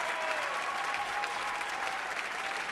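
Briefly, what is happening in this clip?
Large audience applauding steadily, a dense, even clapping.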